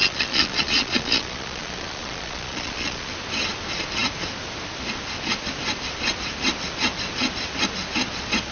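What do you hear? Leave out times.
Hand saw cutting through a dead log: quick back-and-forth rasping strokes in three runs, the first the longest, with short breaks between them.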